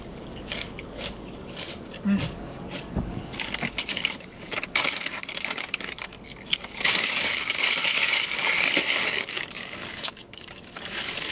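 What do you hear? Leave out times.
Crunching and chewing of ridged potato chips (Ruffles), a run of quick crackly bites.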